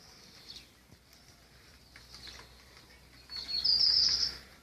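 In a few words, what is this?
bird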